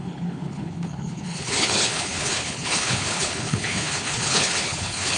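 A clear plastic bag rustling and crinkling as it is handled, starting about one and a half seconds in. Before that, only a low steady hum.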